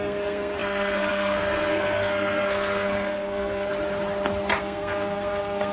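TIG welding arc on a steel cylinder: a steady hiss with a thin high whine, starting about a second in and stopping after about four seconds, over a steady low electrical hum. A sharp click follows shortly after the arc stops.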